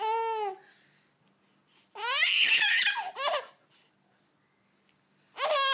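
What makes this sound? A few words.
baby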